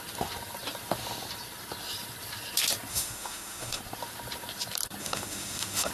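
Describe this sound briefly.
Scattered sharp clicks and taps, a dozen or so at uneven intervals.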